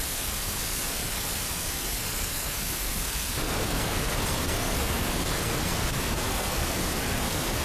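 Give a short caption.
A steady 1 kHz line-up tone.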